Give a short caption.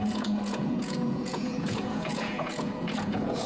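VW Golf TDI diesel engine idling, with a rapid, steady mechanical clatter.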